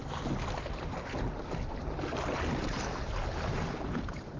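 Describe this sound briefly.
Choppy sea water lapping and splashing against a small craft's hull just below the microphone, with steady wind buffeting the microphone.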